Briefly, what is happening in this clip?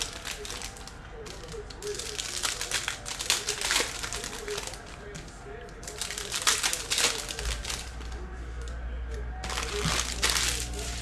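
Foil trading-card packs crinkling as they are torn open, with cards being handled in irregular bursts of crackle.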